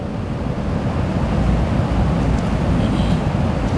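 A steady low rumbling noise with some hiss and no distinct events, slowly getting louder: background noise picked up by the lectern microphone during a pause in speech.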